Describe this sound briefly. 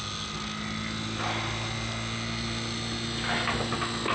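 Homemade reed-switch DC pulse motor running after switch-on.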